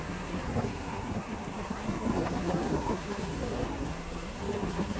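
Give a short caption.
Motor scooter riding along, its engine running under heavy wind noise buffeting the microphone.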